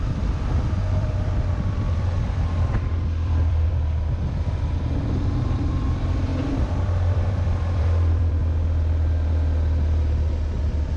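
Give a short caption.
BMW R1150GS's boxer twin engine running while the motorcycle is ridden, its note rising and falling with speed and a few brief dips.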